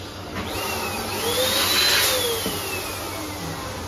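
Electric balloon pump running with a steady rush of air, its motor whine rising in pitch and then slowly falling away.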